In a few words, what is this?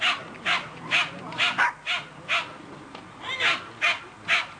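dog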